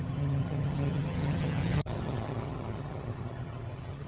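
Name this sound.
vehicle engine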